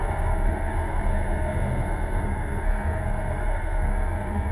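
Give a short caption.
Steady engine and tyre noise of a car driving, heard from inside the cabin: an even low drone with no change in pitch.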